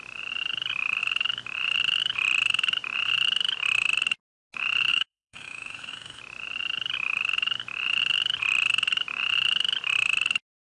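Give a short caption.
A toad calling.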